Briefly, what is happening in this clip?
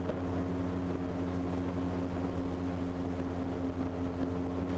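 Airboat's engine and rear propeller running steadily at speed: a loud, even drone with a deep low hum.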